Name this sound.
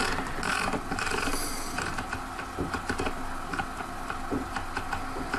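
computer keyboard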